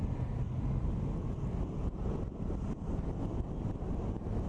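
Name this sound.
motorcycle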